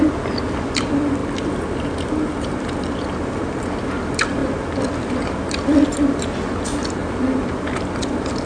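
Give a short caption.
Close-up chewing and biting of lobster meat, with scattered small clicks and mouth smacks, and a few brief low hums.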